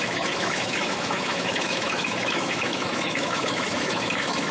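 Water trickling steadily down through a recirculating hydroponic tower of PVC pipes, pumped to the top and running back down past the plant holes.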